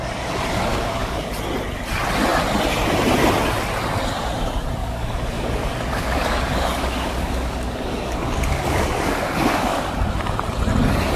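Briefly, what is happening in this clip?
Amphibious eight-wheeled ATV running through shallow sea water, its engine a steady hum under splashing water and waves, with wind on the microphone.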